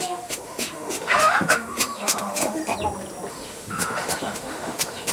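Domestic chickens clucking, with a short held call about four seconds in, over a run of short sharp clicks.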